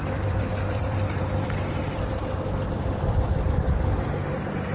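Steady low rumble and hiss of outdoor background noise, with a faint steady hum running through it.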